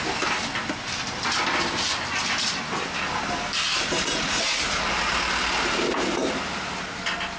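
Irregular knocks, clatter and scraping of a sewing-machine table and its leg stand being handled and turned over.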